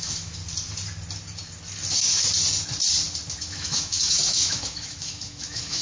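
Miniature pinscher puppy's claws pattering and scrabbling on a laminate floor in a few short bursts, with one sharp click about two and a half seconds in.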